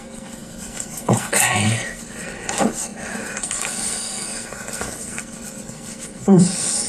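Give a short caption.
Soft rustling of polyester fiberfill stuffing being handled and pushed into a crocheted acrylic piece.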